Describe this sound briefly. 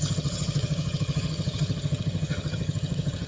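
A steady low drone of an engine running, unchanging throughout.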